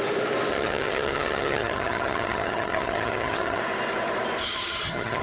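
Old tank-mounted electric paint-sprayer air compressor running loudly and steadily, its motor and piston pump at full work. About four and a half seconds in there is a short hiss, then a low hum with evenly spaced clicks.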